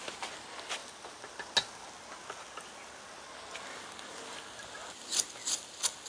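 Burger patties and spiral potatoes sizzling over a charcoal grill: a faint steady hiss with scattered small ticks, then a quick run of sharp crackles and pops near the end.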